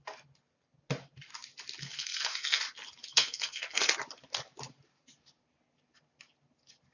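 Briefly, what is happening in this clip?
Hockey card pack wrappers crinkling and tearing as packs are ripped open, in three bursts. Light clicks and snaps of cards being handled come between the bursts.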